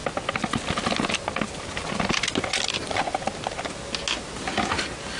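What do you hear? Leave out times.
Irregular small clicks and rattles of a screwdriver turning out the screws of a plastic console case, with the screws and plastic case parts being handled on a rubber bench mat.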